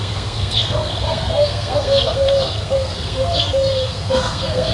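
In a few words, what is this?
rooster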